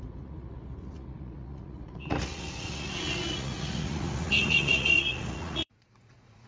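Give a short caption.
Roar of a burning pickup truck, a steady low rumble.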